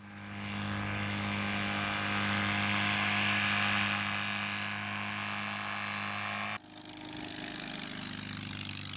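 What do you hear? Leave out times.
Small engine of a powered hang glider running, heard in several spliced takes with abrupt cuts between them. In the last stretch its pitch rises steadily as it picks up revs.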